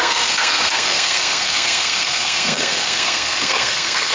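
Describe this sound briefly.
Black beans with onion and garlic sizzling steadily on a Blackstone flat-top steel griddle as they heat, while a metal spatula scrapes and taps across the hot steel, stirring and spreading them. The sharp clicks come scattered through.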